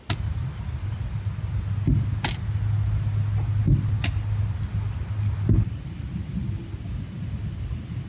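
Lacrosse ball being thrown and caught: three sharp knocks about 1.8 seconds apart, the first two each followed by a softer click. Under them insects drone steadily at a high pitch, with a low hum.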